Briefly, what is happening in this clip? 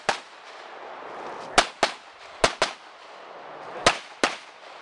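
Handgun shots fired in quick pairs and short strings of three or four, about a dozen in all, with brief pauses between the strings as the shooter moves between positions.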